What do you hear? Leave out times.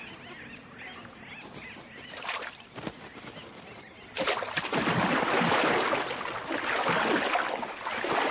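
Birds chirping over bursts of splashing water.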